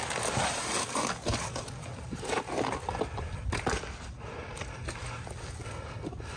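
Boots scuffing and crunching on steep, loose rock and scree during a scramble, with small stones clicking and knocking underfoot. A few sharper knocks stand out, about one and a half seconds in and around three and a half seconds in.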